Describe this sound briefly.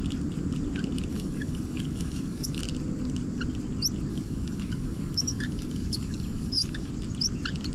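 Steady low rumble of wind on the microphone, with many short, high chirps of small birds scattered through.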